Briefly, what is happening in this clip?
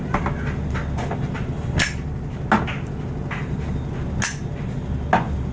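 Zippo-style windproof lighters being flicked open, struck and snapped shut: a run of sharp metallic clicks and clinks at irregular intervals.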